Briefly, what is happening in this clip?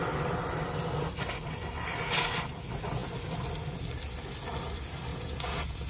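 Electric arc welding on steel: the arc hissing and crackling steadily.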